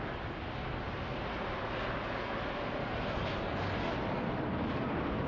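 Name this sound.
jet aircraft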